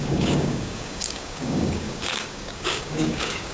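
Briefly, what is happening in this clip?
Metal spoon and fork clinking and scraping against a ceramic bowl as fried rice is mixed and scooped: a string of light, sharp clicks over a steady hiss.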